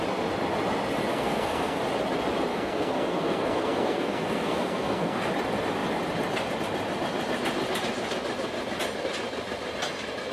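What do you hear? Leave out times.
A long container freight train hauled by a JR Freight EF210 electric locomotive passing at speed.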